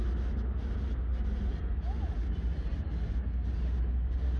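Classic American cars, a 1950s Chevrolet pickup among them, rolling slowly past in a cruise line: a steady deep engine rumble.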